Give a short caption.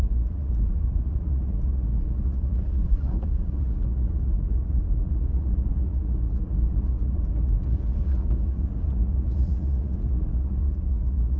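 Toyota 4Runner cruising at about 25 mph on a wet road, heard inside the cabin: a steady low rumble of engine and tyres.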